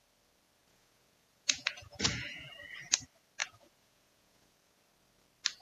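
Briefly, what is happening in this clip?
Sparse computer-mouse clicks and light desk handling noise in a quiet room.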